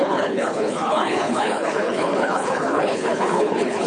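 Chatter of many people talking at once, overlapping conversations filling a large room.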